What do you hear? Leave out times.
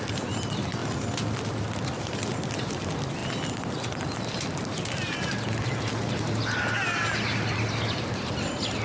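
Crows cawing repeatedly over a steady rushing background with frequent small crackles.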